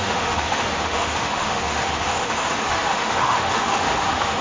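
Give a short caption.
Drag race cars' engines idling with a steady low rumble over a wide wash of background noise.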